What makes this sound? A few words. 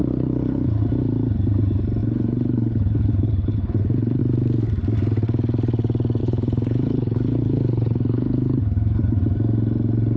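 dirt bike engine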